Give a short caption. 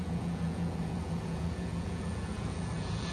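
Class 168 diesel multiple unit pulling out.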